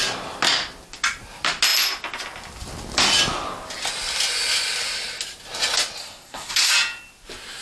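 A ball-peen hammer striking a nail set punch into tin plate laid on wood: irregular sharp taps with pauses between them. The thin sheet also rattles and rustles as it is moved and lifted off the bench.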